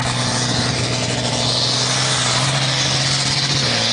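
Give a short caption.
International Harvester 1066 Turbo tractor's turbocharged six-cylinder diesel pulling a weight sled at full throttle.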